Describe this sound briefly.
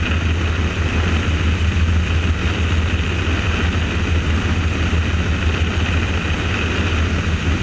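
Helicopter in flight: loud, steady rotor and engine noise with a dense low throb that does not change.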